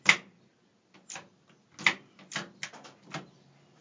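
Metal clicks and clunks from the shift mechanism of a 2000 Hyundai Accent manual transmission as it is worked through the gears by hand. About ten uneven clicks come, the loudest near the start.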